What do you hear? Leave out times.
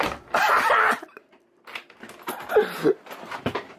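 A house door being worked.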